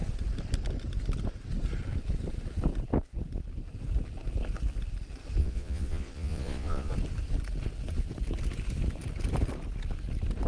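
Mountain bike descending fast over a rough dirt trail: wind buffeting the camera microphone, with tyres on dirt and a constant chatter of rattles and knocks from the bike over roots and rocks.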